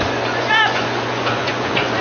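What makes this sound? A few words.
shout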